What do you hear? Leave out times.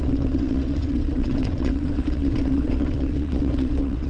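Mountain bike riding down a dirt singletrack, heard from the bike: a steady rumble of tyres and wind on the microphone under a constant low buzz, with occasional light clicks and rattles over bumps.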